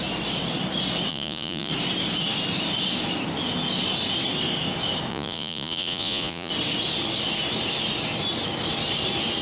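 A flock of budgerigars chattering continuously, a dense high twittering that swells and dips, over the steady noise of the aviary's ventilation fans.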